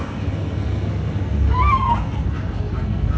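A Siberian husky gives one short, high whine about one and a half seconds in, lasting about half a second and dipping in pitch at the end.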